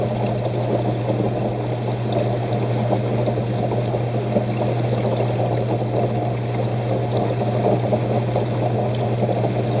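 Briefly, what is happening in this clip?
Water pouring and trickling steadily into a fish tank, with a steady low hum underneath.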